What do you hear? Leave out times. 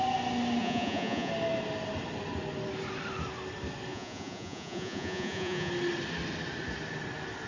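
Orange-striped electric commuter train running into the platform, with wheel-on-rail rumble and a motor whine that slowly falls in pitch as the train slows.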